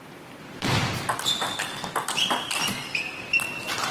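Table tennis rally: the plastic ball clicking sharply off the paddles and table in quick, uneven succession, starting with a loud click about a second in. Short high squeaks, typical of shoes on the court floor, come in among the clicks.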